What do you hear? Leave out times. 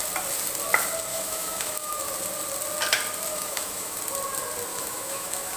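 Onions and boiled potato pieces frying in a nonstick pan with a steady sizzle.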